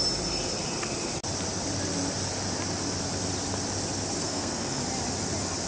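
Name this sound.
insects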